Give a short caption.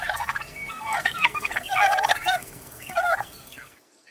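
Domestic turkeys gobbling, many calls overlapping at once.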